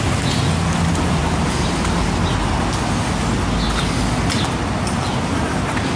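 Street ambience: footsteps on a paved sidewalk over a low, steady hum of traffic, with faint short ticks.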